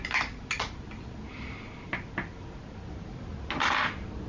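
Light clicks and taps from a lipstick being handled, a quick cluster in the first second and two more a little past two seconds, then one short, louder rustling swish about four seconds in.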